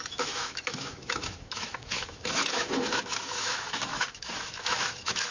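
Irregular crackling and rustling noise full of sharp clicks, which cuts off abruptly near the end.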